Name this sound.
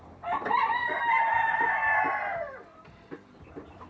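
rooster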